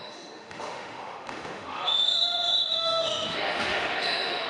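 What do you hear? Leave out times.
Live game sound in an echoing indoor basketball gym: players' voices calling out over the ball bouncing on the hardwood floor.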